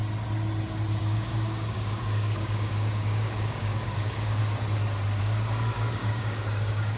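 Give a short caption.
1972 GMC C10 pickup's engine idling steadily.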